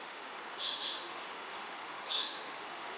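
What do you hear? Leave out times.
Coconut lorikeet calling.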